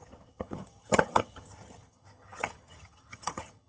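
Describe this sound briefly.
Cardboard smartphone box and its inner trays being handled and unpacked: sharp knocks and clicks as parts are lifted out and set down, with rustling of cardboard and packing in between.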